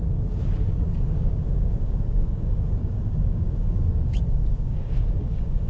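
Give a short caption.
Steady low rumble of a car heard from inside its cabin, with a few faint short swishes and clicks over it.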